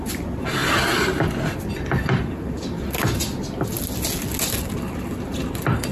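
Hands pulling apart soft, frosted cinnamon rolls on a plate: faint handling sounds in a quiet room, with a few light clicks and taps.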